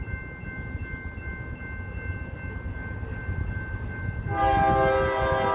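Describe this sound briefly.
BNSF diesel locomotives approaching, their engines rumbling louder and louder.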